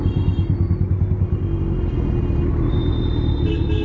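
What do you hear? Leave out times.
Kawasaki Z900's inline-four engine under way.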